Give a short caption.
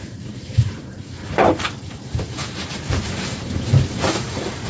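Scattered knocks and clatter of kitchen things being handled on a table and wooden cutting board.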